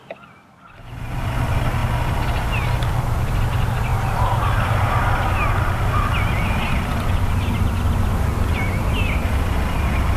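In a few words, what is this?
birds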